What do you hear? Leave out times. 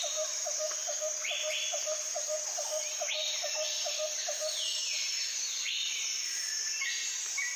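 Tropical forest ambience: a steady high-pitched drone of insects under many repeated chirping and whistling bird calls.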